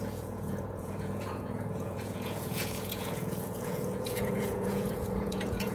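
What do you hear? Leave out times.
Light, irregular clicks and rubbing from gloved hands handling and turning two antique pocket watches, over a steady low hum.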